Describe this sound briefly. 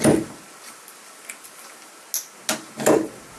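Scattered sharp clicks and knocks from a dog wheelchair's metal frame being adjusted by hand.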